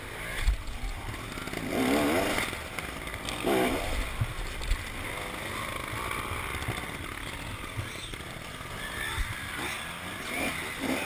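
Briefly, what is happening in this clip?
Dirt bike engine heard from on board, revving up and down over rough trail with knocks and clatter from the ground.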